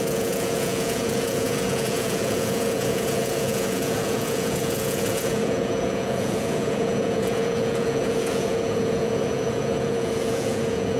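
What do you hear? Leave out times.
AC-1000PH fume extractor's fan running steadily with a strong steady hum, under the crackle and hiss of electric arc welding.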